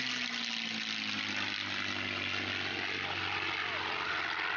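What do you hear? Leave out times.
P-51D Mustang's Packard Merlin V-12 engine and propeller passing by.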